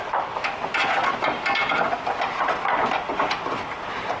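Plastic and wiring being worked by hand: an LED headlight bulb and its wiring harness pushed and fed back into a car's headlight housing, making irregular clicks, small rattles and rubbing.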